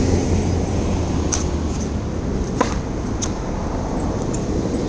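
Tennis racket striking a ball on the court, one sharp pop about three seconds in, with a couple of much fainter ticks of ball bounces or strokes before and after it. A steady low rumble runs underneath.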